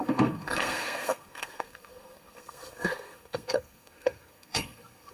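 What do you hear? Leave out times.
Knocks and sharp metallic clinks of a four-way lug wrench being handled and fitted onto wheel nuts during a tyre change.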